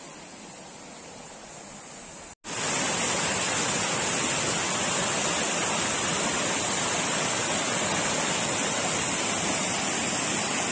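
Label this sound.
river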